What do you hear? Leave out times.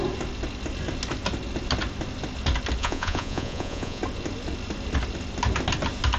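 Typing on a computer keyboard: single keystrokes in short, irregular runs.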